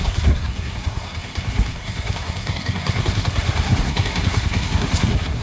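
Yamaha Sniper 150's liquid-cooled single-cylinder four-stroke engine idling steadily, on a test run after its water pump seals, impeller and gaskets were replaced to stop coolant mixing into the oil.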